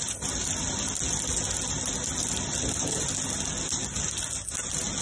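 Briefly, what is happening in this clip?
Quinoa cutlets shallow-frying in a little mustard oil in a non-stick pan: a steady sizzle with light crackling.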